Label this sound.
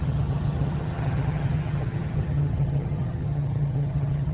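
ocean surf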